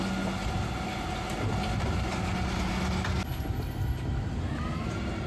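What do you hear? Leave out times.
Dennis Elite 6 Twinpack refuse truck at work on recycling: its Terberg bin lifters tip blue bins, with cans, plastics and glass clattering into the hopper and the plastic bins knocking, over the steady whine and run of the truck's machinery.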